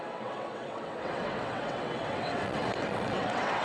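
Ballpark crowd noise growing louder, with one sharp pop about three seconds in: the pitch smacking into the catcher's mitt on a swinging strike.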